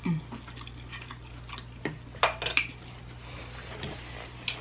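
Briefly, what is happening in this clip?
Eating sounds at a table: scattered small clicks, taps and mouth noises.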